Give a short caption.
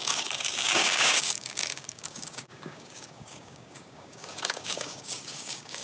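Protective foam and paper wrapping being handled and pulled off a new handbag and its leather strap: irregular rustling, crinkling and tearing in bursts.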